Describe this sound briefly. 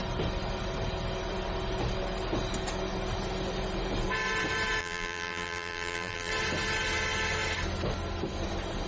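Inside a dual-mode vehicle (a minibus running on railway track).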